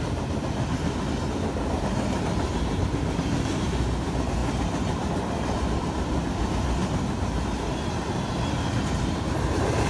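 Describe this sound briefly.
Steel wheels of loaded freight-train flatcars rolling past close by: a steady rumble on the rails with clickety-clack as the wheel sets cross rail joints.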